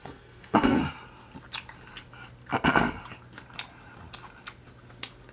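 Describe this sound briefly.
Close-miked chewing and mouth sounds: small wet clicks and smacks.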